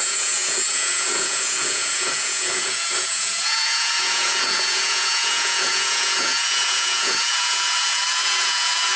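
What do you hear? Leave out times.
An electric hand mixer whipping chilled chocolate cream in a glass bowl.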